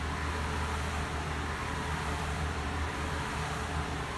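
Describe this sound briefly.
Dual turntable running at 45 RPM: a steady low hum under an even hiss.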